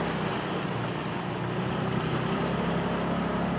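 Motor of an inflatable rescue boat running steadily, a low even hum under a broad rush of fast river water and wind.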